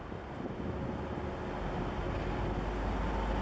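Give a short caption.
Wind buffeting the microphone over the low, steady rumble and hum of the HMM Algeciras, a 24,000-TEU container ship, under way.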